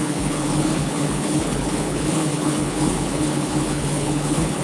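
Steady whirring hum of a mountain bike's tyres spinning on DIY cycling rollers as the rider pedals, with a faint uneven pulsing underneath.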